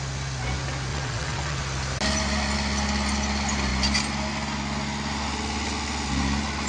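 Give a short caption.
Komatsu D20P bulldozer's diesel engine running steadily while it pushes fill, its low engine note shifting down and back up a few times.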